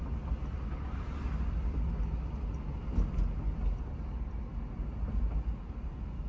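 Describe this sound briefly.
Inside the cabin of a moving 1996 Toyota Estima Lucinda, a minivan with a 2.4-litre four-cylinder engine: steady low engine and road rumble.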